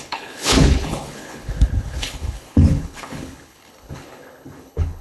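A door being opened and people stepping through: a few separate dull knocks and thumps, the sharpest about three seconds in, with quieter shuffling between them.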